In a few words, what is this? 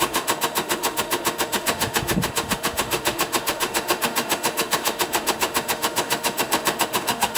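water pump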